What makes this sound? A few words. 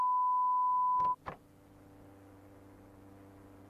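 test tone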